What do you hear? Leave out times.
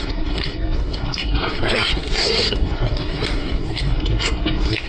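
Close-miked eating of spicy braised pork elbow: wet biting, chewing and lip-smacking with many sharp sticky mouth clicks, and a few louder, longer bites.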